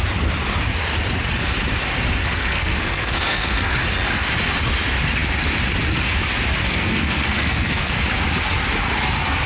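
Steady, uneven low rumble of wind buffeting the microphone, over a faint outdoor hiss.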